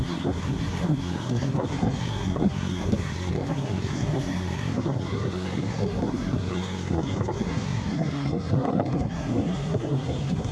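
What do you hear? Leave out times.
Tractor's diesel engine running steadily as it pulls a trolley loaded with soil along a road, heard from on top of the trolley, with constant road and wind noise.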